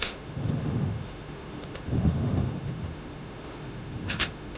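Small metal alligator clip being handled and set down on a hard tabletop: a few light clicks and taps, the sharpest just after the start and a short cluster near the end, with soft rustling of cloth gloves between.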